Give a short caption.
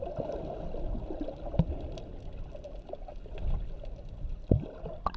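Muffled underwater water movement picked up by a submerged camera.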